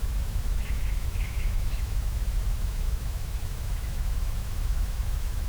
00:00 Berlin, Buch, Mittelbruch / Torfstich 1
Deutschland